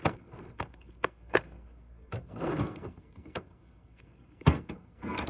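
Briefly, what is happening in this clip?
A string of knocks and clicks as box pencil cases are handled, opened and shut.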